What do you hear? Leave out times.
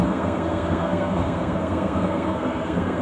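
Leyland Olympian double-decker bus on the move, heard from inside: its diesel engine and drivetrain running steadily under way.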